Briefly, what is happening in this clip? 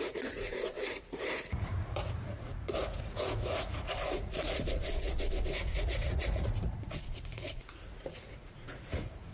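Hand tool scraping old cork filler out of a leather shoe's bottom, a long run of quick, rough scraping and rubbing strokes, to clear it for new cork.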